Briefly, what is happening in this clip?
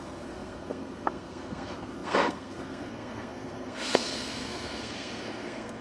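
A few soft knocks and footsteps.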